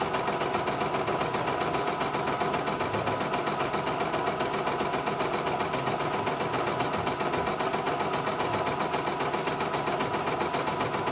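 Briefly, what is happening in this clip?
CNY E900 portable embroidery machine stitching a design, its needle running at a fast, even rhythm.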